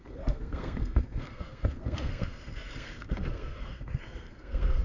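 Full-suspension Commencal mountain bike riding a dirt singletrack: steady tyre and trail noise with frequent knocks, clatters and thumps from the bike over the rough ground.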